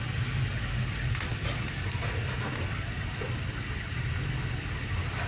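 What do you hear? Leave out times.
A kitten eating fish from a plate: scattered small wet clicks of chewing and mouthing over a steady background hiss.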